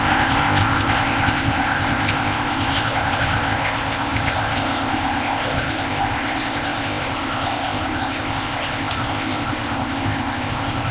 WATRDrip-close-int indoor-pool ASD lib-zoom-H4N-stephan
Sound of an indoor overflowing pool.
indoor, pool, drip